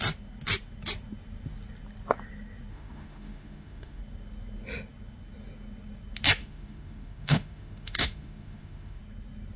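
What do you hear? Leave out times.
Scattered short, sharp clicks and taps of small stamped metal pieces and a metal file being handled and set down, some in quick clusters of several clicks, against a faint hiss.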